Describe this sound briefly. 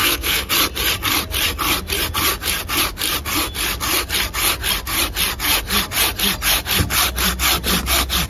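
Hand pruning saw cutting through a thick live branch of a Celtis australis (hackberry) bonsai.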